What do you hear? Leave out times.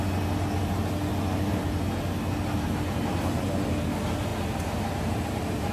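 Electric motors and blowers of plastics-processing machinery running steadily: a strong low hum with a fainter steady tone above it and an even rushing noise over the top.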